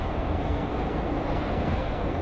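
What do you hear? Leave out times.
Inside a Soviet-built Ev3 (81-717-type) metro car running through a tunnel.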